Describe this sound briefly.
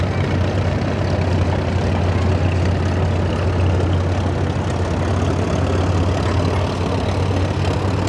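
Old farm tractor engines running steadily, a continuous engine drone with a strong low hum.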